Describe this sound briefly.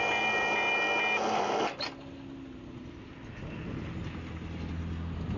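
Freight train rolling away on the rails.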